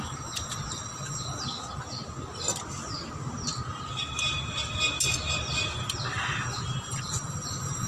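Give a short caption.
Person eating rice and sardines by hand: scattered sharp clicks of chewing and lip-smacking, with an occasional knock of a glass or dish on the table. Faint chirping and a steady hum sit underneath.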